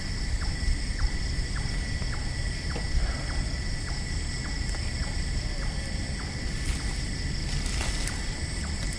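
Evening chorus of insects: several steady high-pitched trills with a soft ticking about three times a second, over a low rumble. A short rustle comes right at the start.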